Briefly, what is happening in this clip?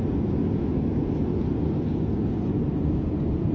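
A steady low rumbling noise runs throughout at an even level.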